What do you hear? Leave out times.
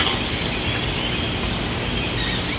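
Many wild birds calling and chirping at once in a continuous chorus, over a faint steady low hum.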